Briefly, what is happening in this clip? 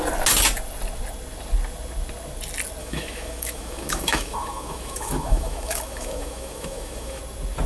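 Scattered small clicks and knocks of a person eating a breakfast of pancakes and waffles, likely utensils against a plate.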